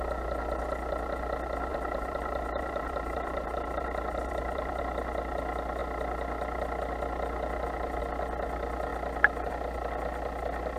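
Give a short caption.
Steady low hum of a boat's engine heard through an underwater camera.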